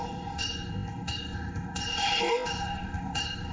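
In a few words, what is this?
diesel locomotive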